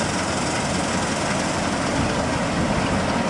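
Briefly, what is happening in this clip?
New Holland CR8.80 combine harvester running as it cuts and threshes grain: a steady, loud mechanical drone of engine and machinery.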